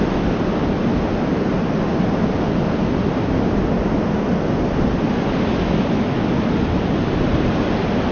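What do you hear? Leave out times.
Steady rushing of wind and water, with wind buffeting the microphone and a heavy low rumble.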